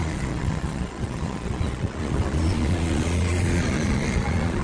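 Street traffic: a motor vehicle's engine running and passing close by, growing louder a little after midway and then easing off.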